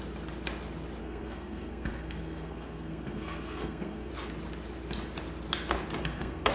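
Silicone spatula stirring and scraping melting dark chocolate in a nonstick saucepan: faint scrapes with light taps against the pan, coming more often near the end.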